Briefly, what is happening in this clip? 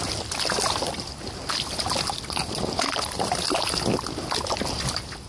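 Fagum Stomil rubber waders squelching and sloshing in thick mud and muddy water as the legs shift, with irregular wet sucking and splashing sounds.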